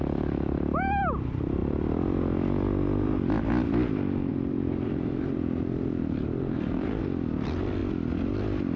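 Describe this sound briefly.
Honda CRF450R dirt bike's four-stroke single-cylinder engine revving up and down as it is ridden over sand, heard from the rider with wind on the microphone.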